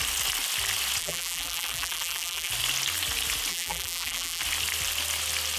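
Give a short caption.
Chopped onion, sweet peppers and tomato frying in hot olive oil in a frying pan over medium heat.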